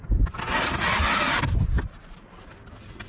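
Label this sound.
cordless drill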